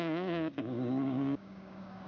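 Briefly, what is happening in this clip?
Citroën DS3 rally car driven flat out on a gravel stage: the engine revs climb and drop again and again as it shifts, brakes and accelerates through corners, with loose gravel hissing under the tyres.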